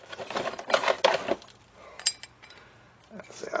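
Small machined brass parts being handled and fitted together by hand: a packing gland nut put into its gland on a model steam engine, with handling rustle and a few sharp metal clicks.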